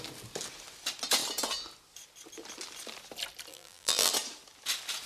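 Metal dental instruments clinking and clattering against a tray and against each other, as a run of sharp clinks with the loudest bunch about four seconds in.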